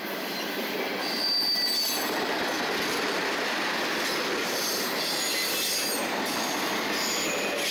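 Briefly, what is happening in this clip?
Freight train cars passing close by: the steady noise of steel wheels rolling over rail joints, with short high-pitched wheel squeals.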